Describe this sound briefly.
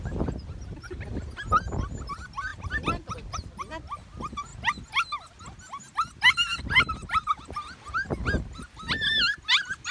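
Medium poodle puppies whining and yipping: a continual stream of short, high-pitched rising and falling cries.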